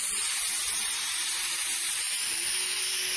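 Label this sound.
paint spray gun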